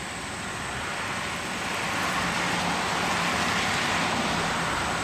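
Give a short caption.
Road traffic passing.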